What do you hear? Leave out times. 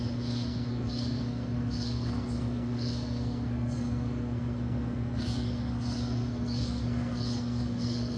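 A steady low electrical hum, with small birds chirping in short high calls that come in clusters on and off.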